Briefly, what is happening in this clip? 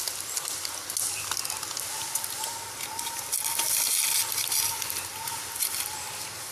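Dry leaf litter rustling and crackling with scattered light clicks.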